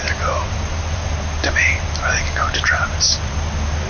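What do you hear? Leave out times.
A man whispering close to the microphone, in short phrases with sharp hissing consonants, over a steady low hum.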